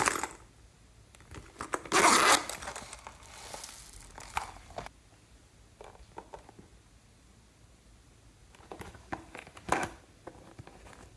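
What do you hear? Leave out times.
Zippers on small vinyl coin purses and pouches being pulled open, a series of short rasping zips with pauses between them.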